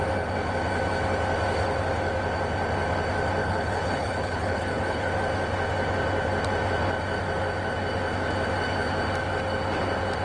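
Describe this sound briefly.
Freight train cars rolling past, their wheels squealing steadily in several high ringing tones over the low rumble of the train.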